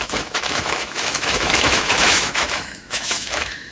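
Soft rustling and crinkling as a stack of pieced quilt blocks is handled and sorted through, with small irregular crackles; it pauses briefly about three seconds in and stops just before the end.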